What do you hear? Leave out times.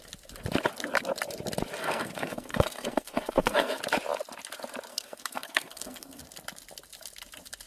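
Water sloshing and gurgling as picked up by a camera held underwater, with many sharp clicks and crackles throughout.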